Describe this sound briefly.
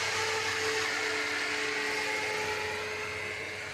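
Roban HH-60 Jayhawk 600-size electric RC helicopter in flight: the steady whine of its custom Scorpion electric motor and drive over the rush of the rotor blades.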